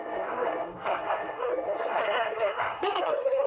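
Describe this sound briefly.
Laughter mixed with caged husky-type dogs vocalizing.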